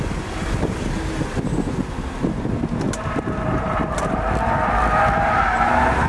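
BMW E36 M3's straight-six engine pulling hard under load, heard from inside the cabin, with the tyres squealing as the car slides through a corner from about three seconds in until shortly before the end.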